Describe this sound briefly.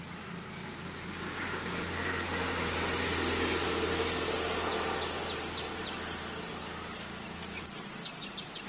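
Outdoor ambience.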